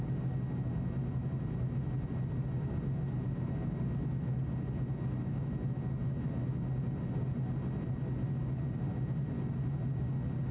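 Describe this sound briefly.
ATR 42-600 turboprop's Pratt & Whitney Canada PW127 engines and propellers running at taxi power: a steady low drone with a thin, steady high whine over it, heard inside the cabin.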